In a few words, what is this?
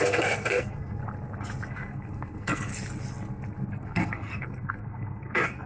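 cooking pot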